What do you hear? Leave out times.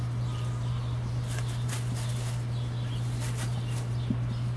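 Dry fallen leaves rustling in a few short crisp spells as kittens scamper and pounce through them.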